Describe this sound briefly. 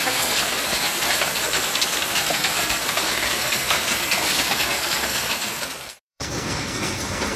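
Heavy hail pelting a swimming pool and the patio around it: a dense, steady roar of impacts and splashing.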